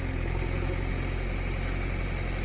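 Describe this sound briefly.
Steady engine idling sound laid over toy vehicles.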